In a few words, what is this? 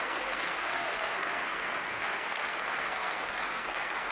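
applause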